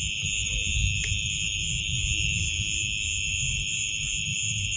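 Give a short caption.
A chorus of crickets and other night insects: a steady, high-pitched shrill that does not let up. Under it is a low rumble.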